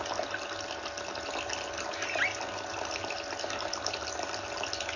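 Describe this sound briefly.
Toy sink's faucet running a thin stream of water into the basin while a green parakeet bathes and splashes in it. A few short bird chirps come through.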